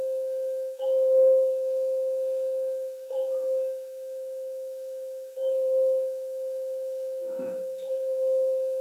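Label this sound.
chime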